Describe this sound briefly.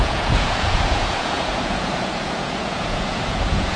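Waterfall pouring, a steady rushing of falling water.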